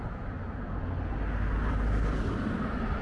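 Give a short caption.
Outdoor ambience with a passing vehicle.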